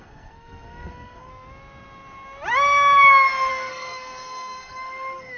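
Zeta Z84 flying wing's electric motor and propeller, heard from the ground as a high-pitched whine during a full throttle run on 4S power. The whine jumps up in pitch and loudness about two and a half seconds in, then slowly falls in pitch and fades.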